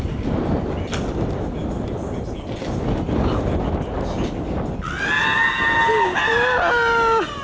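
Steady low rumbling noise with a sharp click about a second in, then a person's drawn-out high-pitched shout lasting about two seconds, its pitch wavering and bending before it cuts off near the end.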